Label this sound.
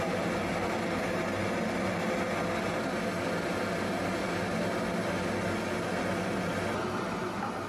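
torch flame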